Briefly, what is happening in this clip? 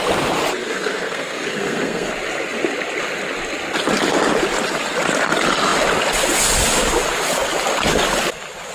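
Small creek running over rocks: a steady rush of water.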